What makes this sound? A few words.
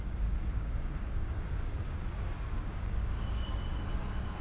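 truck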